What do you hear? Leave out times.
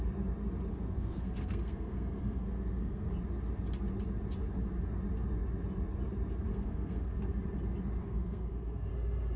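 Steady low rumble of a sleeper train car running along the track, heard inside the compartment.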